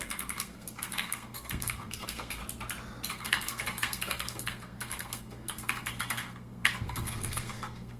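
Typing on a computer keyboard: quick runs of key clicks broken by brief pauses.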